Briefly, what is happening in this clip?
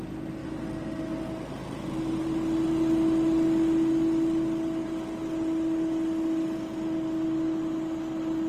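Billy Goat P2000 stand-on leaf blower running steadily.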